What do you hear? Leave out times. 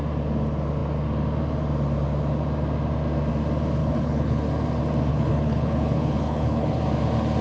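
Yanmar YM 348A tractor's diesel engine running steadily at constant speed.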